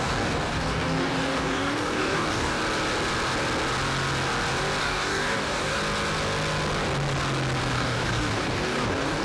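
Dirt-track race car's engine heard from on board, loud and steady at full throttle. The revs drop and climb back up near the start and again about eight and a half seconds in, as it backs off for a turn and accelerates out.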